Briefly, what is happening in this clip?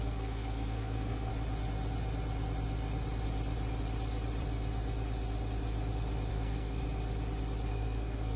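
Concrete boom pump truck's diesel engine running steadily, driving the hydraulics as the boom unfolds.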